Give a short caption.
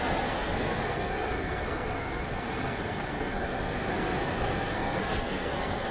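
Radio-controlled model aircraft in flight heard from its on-board camera: steady motor and rushing air noise with faint high whines.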